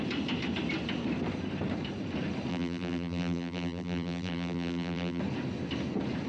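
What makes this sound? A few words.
steam locomotive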